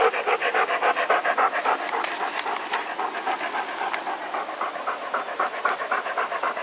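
A dog panting right at the microphone in a quick, even rhythm of several breaths a second.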